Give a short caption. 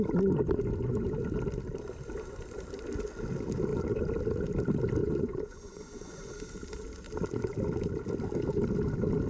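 Muffled underwater water noise on an underwater camera.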